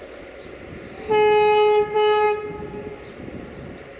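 Horn of an LDH1500 diesel-hydraulic shunting locomotive sounding two blasts on one steady note, the first longer and the second shorter, just after a gap.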